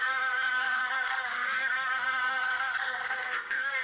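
A steady, high buzzing whine like a mosquito's, its pitch wavering finely throughout.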